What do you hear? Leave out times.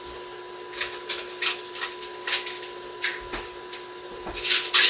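Rummaging through loose screws and small parts.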